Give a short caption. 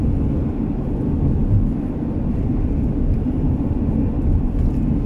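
Car driving along: a steady low rumble of road and engine noise with no sharp events.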